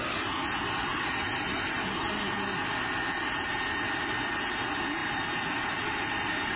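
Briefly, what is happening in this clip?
Electric hair dryer blowing steadily with a constant airy hiss as it dries a baby monkey's fur.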